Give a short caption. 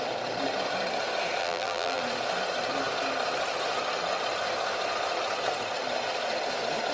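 Steady engine-like running from radio-controlled scale model vehicles, with crowd chatter underneath.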